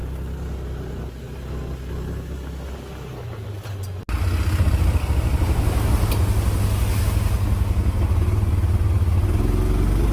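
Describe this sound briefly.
Off-road vehicle engine running and revving while being ridden, with a heavy low rumble.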